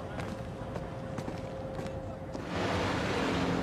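Drama series soundtrack ambience: a low rumble with a faint steady tone, then about two and a half seconds in a louder, even hiss swells up and holds.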